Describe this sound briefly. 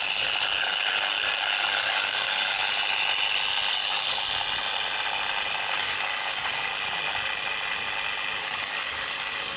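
Steady mechanical whirring noise picked up by an underwater camera.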